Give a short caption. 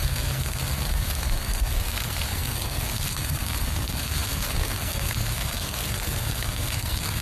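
Steady rain falling on ferns and leaf litter: an even hiss full of separate drop ticks.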